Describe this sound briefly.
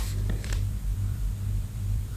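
Paper pages of a notebook crinkling and crackling as they are bent and turned by hand, in a quick run of crisp rustles that dies away, over a steady low hum.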